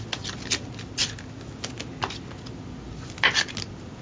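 Topps Chrome baseball cards and their packs being handled: a string of short clicks and rustles, with one sharper snap about three and a half seconds in.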